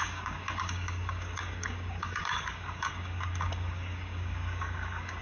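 Small plastic toy parts clicking and clattering as they are handled and fitted onto a Paw Patrol plastic toy jeep: light, irregular clicks, over a steady low hum.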